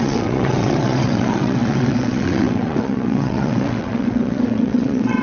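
A vehicle engine running steadily close by, with a short horn toot near the end.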